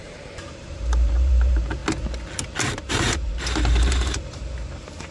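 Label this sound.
cordless drill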